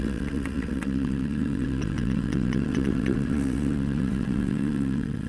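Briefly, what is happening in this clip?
Suzuki GSX-R sportbike's inline-four engine running under the rider.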